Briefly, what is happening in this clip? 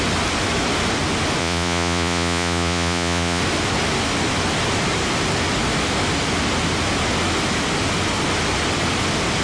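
A swollen waterfall, a heavy flow of muddy water crashing down over boulders: loud, steady rushing.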